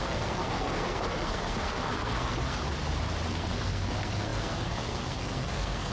Tide, Fishing port
Zoom H2n MS+XY
Tamsui District, New Taipei City, Taiwan, 18 July 2015